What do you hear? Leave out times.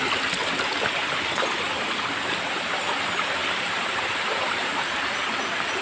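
Creek water running steadily, an even rushing hiss, with a couple of faint clicks.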